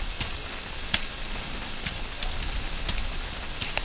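Typing on a computer keyboard: a handful of separate, irregular keystrokes.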